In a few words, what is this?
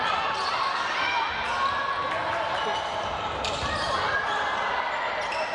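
volleyball game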